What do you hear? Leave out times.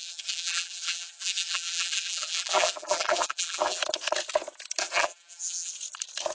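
Crinkling and crackling of a plastic ground sheet and an egg-crate foam sleeping pad being spread out and handled, in quick irregular crackles.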